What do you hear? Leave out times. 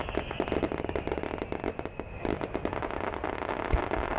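Fireworks going off.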